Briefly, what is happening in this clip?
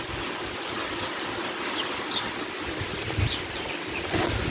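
Steady hiss of wind and rain.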